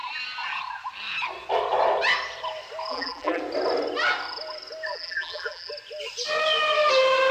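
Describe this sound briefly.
A jungle-like chorus of animal and bird calls: chirps, quick rising whoops and rapid chattering notes.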